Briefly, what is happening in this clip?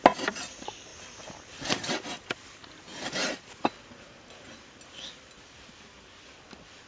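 Large kitchen knife cutting raw chicken livers on a wooden board.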